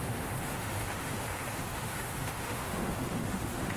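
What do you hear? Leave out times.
Steady heavy rain.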